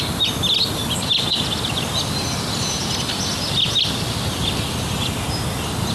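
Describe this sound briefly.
Small songbirds chirping: short, high chirps and twitters come in scattered clusters, over a steady faint hiss.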